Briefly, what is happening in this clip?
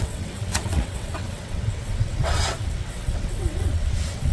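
Metal clicks and short scrapes as a folding stainless wire grill rack is fitted onto a portable gas camp stove.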